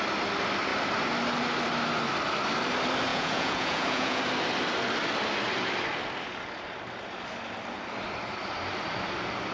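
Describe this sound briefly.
Heavy road vehicles running and passing amid steady traffic noise.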